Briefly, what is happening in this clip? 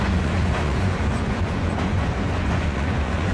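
Norfolk Southern freight train of empty steel gondola cars rolling past, with a steady, heavy rumble of wheels on rail.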